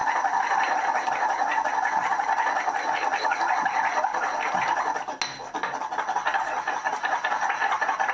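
Granite pestle grinding rapidly round a granite mortar of hand sanitizer: a fast, continuous stone-on-stone scraping. There is a sharp click about five and a half seconds in and another near the end, where the grinding slackens.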